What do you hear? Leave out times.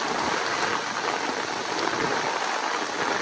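Heavy downpour of rain.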